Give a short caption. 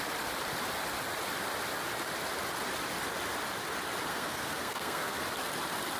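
Mountain stream rushing and splashing over boulders and stones, a steady rush of water.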